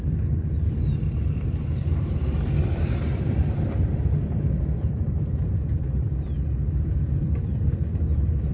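Steady low rumble of a car driving slowly on a dirt road, heard from inside the cabin: engine and tyres on the gravel. About two to three seconds in, a hiss swells and fades as another car passes close by on the narrow road.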